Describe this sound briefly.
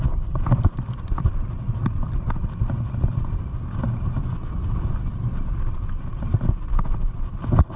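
Mountain bike rolling down a dirt singletrack: tyres rumbling over the ground, with frequent short clicks and rattles from the bike, and wind noise on the microphone.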